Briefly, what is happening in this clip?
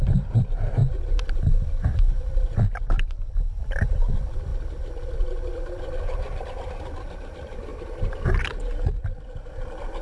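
Muffled underwater sound from a submerged camera: low rumbling water noise with irregular knocks, over a faint steady hum of a boat engine carried through the water.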